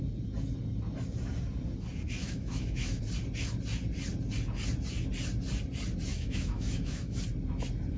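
A paintbrush swishing quickly back and forth over gold leaf on paper, about three or four short strokes a second, then one longer stroke near the end. A low steady hum lies underneath.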